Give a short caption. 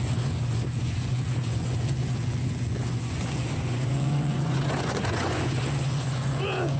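Snowmobile engine running steadily while towing a toboggan through snow, over a constant rush of noise.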